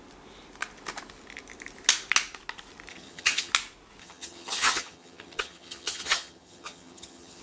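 A Hot Wheels blister card being torn open by hand: the plastic blister and cardboard backing crackle and tear in a run of irregular bursts, ending about a second before the end.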